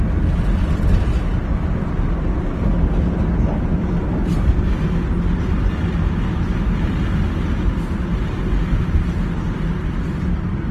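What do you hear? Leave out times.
Steady road and engine rumble inside the cabin of a moving van, even throughout with no speech.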